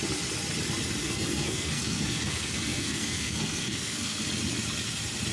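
Kitchen faucet running steadily into a stainless steel sink, with rinse water splashing and draining from a rice-cooker pot while the rice is washed.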